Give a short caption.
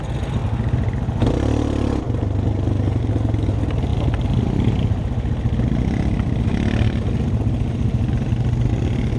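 ATV (quad bike) engine running as it is ridden along a rough dirt trail, heard close from the rider's seat, its note rising and falling with the throttle.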